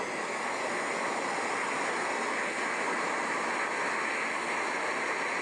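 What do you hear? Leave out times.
TIG welding arc.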